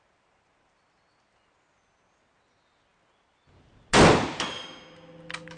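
Light rain hiss, then a single loud rifle shot from a 6.5×52mm Carcano M91/41 about three and a half seconds in, followed by a few sharp metallic clicks and clanks as the bolt is worked, with a short metallic ringing.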